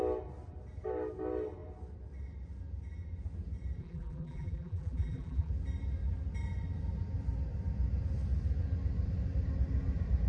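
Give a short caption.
Amtrak GE P42DC Genesis diesel locomotives approaching.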